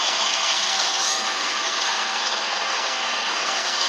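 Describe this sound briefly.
Loud, steady running noise of an Optare Solo bus heard from inside the cabin, a rough mechanical rattle from its engine, which has a fault that makes it noisy.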